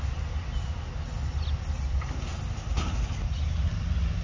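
Outdoor ambience: a steady low rumble with a few faint bird chirps and soft, evenly repeating high-pitched pulses in the first couple of seconds.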